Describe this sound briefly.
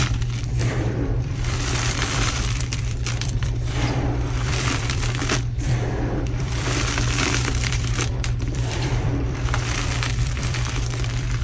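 Crushed, dyed gym chalk being dug into, raked and squeezed by hand: gritty chunks and powder crunching and crackling continuously, swelling and easing with each handful.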